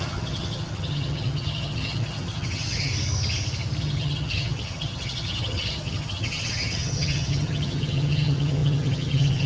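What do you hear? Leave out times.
Insects chirring steadily in a high, pulsing band.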